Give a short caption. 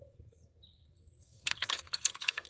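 Metal gate latch rattling and clanking as a ring-handle latch is turned and a garden gate is opened.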